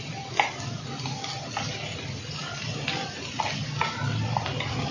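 Scattered faint light taps and clicks as finely ground coconut is tipped from a dry grinder's steel jar into a clay pot, the jar knocking lightly against the pot and spatula, over a faint low hum.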